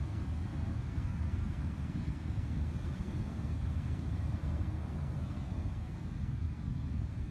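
Heavy hurricane surf breaking in and around wooden pier pilings, mixed with strong wind buffeting the microphone: a steady, dense noise, heaviest in the low end.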